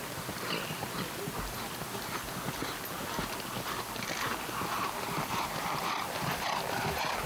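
Hoofbeats of a grey Lusitano stallion trotting on sand arena footing, growing louder in the second half as the horse comes nearer.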